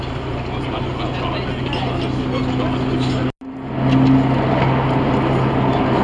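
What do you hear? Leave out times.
Lockheed C-130 Hercules four-engine turboprop approaching and passing low overhead: a steady propeller drone with a low hum that grows steadily louder.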